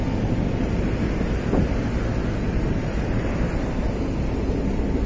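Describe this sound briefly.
Car ferry under way at sea: a steady rumble from its engines mixed with the rush of water from the hull and wake and wind, heard from the open deck.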